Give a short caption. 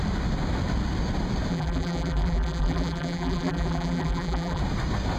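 Long freight train of covered wagons rolling past at speed: a steady, loud rumble and rattle of steel wheels on the rails.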